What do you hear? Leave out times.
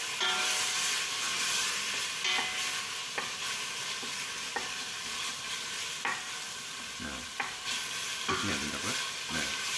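Kimchi and minced garlic frying in sunflower oil in a pot, a steady sizzle.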